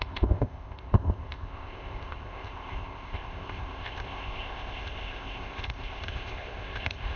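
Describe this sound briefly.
Motorcycle on the move, heard from an onboard camera: steady wind rush on the microphone with engine and road noise.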